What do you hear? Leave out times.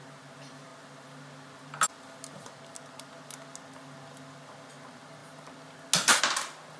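Hand tools clinking and clanking against steel while working on a truck's front air-brake slack adjuster: several separate sharp metallic knocks, over a steady low hum.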